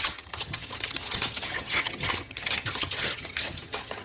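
Cellophane wrap crinkling and crackling as it is peeled off a perfume box, a rapid run of small crackles.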